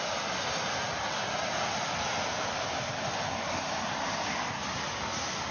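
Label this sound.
steam locomotive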